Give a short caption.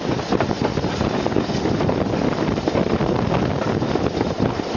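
Steam locomotive under way, heard from on board: a steady, loud running noise of the train on the track, with wind buffeting the microphone.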